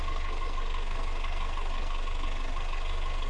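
Yanmar marine diesel engine idling, loud and close, with a steady high-pitched tone running over it.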